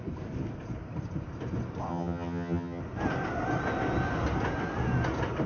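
New York City 7 line subway train running on elevated steel track, heard from on board: a steady rumble with the clack of wheels over rail joints. About two and a half seconds in, a steady high squeal joins it for a couple of seconds.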